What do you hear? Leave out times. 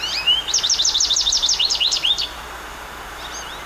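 A bird chirping.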